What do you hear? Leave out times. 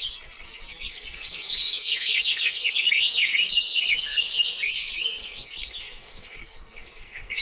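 A chorus of many small birds chirping and trilling without a break.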